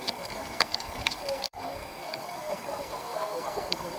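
Indistinct voices of a group talking some way off, with a few sharp clicks in the first second and a half and another near the end. The sound drops out for an instant just before the two-second mark.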